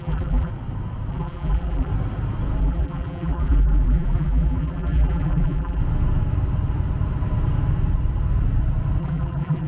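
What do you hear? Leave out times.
Ferry engine running steadily, a constant low drone with an even rushing noise over it.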